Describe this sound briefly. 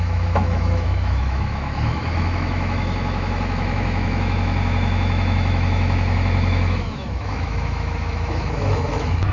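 A few sharp clicks and knocks.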